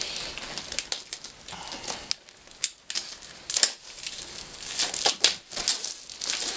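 Blu-ray cases being unpacked by hand: crinkling plastic packaging and irregular sharp clicks of plastic cases being handled.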